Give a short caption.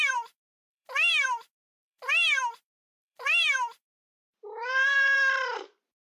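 Recorded domestic cat meows played from a cat-sound app.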